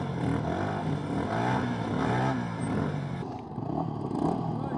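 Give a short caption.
Two single-cylinder sport motorcycles, a Yamaha R15 V3 and a Bajaj Pulsar 220, revving their engines in repeated rising and falling blips at a drag-race start, in several cut-together takes.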